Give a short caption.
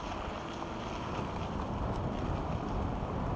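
Brief muffled drone inside the Audi Q7's cabin.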